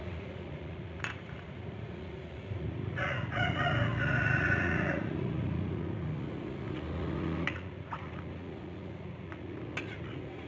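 A rooster crows once, a single call of about two seconds near the middle. A metal ladle clinks against the pan a few times before and after.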